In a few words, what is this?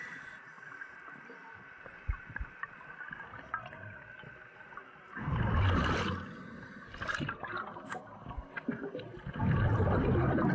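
scuba bubbles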